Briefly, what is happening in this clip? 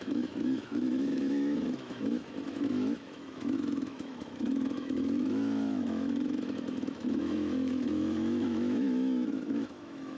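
KTM enduro motorcycle engine being ridden on a dirt trail, revving up and down with constant throttle changes and frequent brief let-offs.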